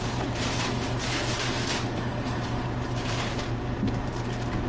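A spatula stirring and scraping thick sloppy joe meat sauce in a nonstick frying pan, a few short scrapes and clicks over a steady low hum.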